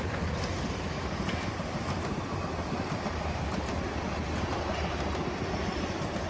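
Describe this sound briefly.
Narrow-gauge steam locomotive 99 1793-1 and its coaches passing close by on the rails.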